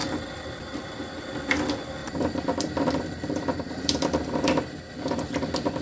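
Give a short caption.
Tap water running into a stainless steel sink while a makeup sponge is squeezed and rinsed under the stream.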